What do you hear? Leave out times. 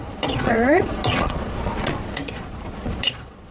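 Kitchen knife dicing an onion on a wooden cutting board: irregular sharp knocks of the blade on the wood, coming in clusters, with a quieter stretch early on and some scraping between strokes.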